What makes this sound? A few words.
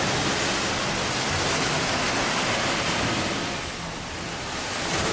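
surf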